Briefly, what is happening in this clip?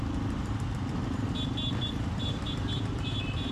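Many dirt bike engines running together in a slow-moving pack, a mix of idling and throttle blips. After a cut, one dirt bike engine is held at high revs, its pitch steady apart from two short dips.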